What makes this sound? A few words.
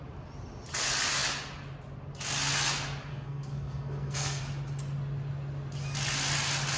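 power tool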